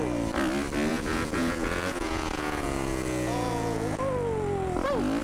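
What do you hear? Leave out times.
Yamaha YZ250F dirt bike's four-stroke single-cylinder engine under hard riding. It revs up and drops back again and again as the rider works the throttle and shifts gears.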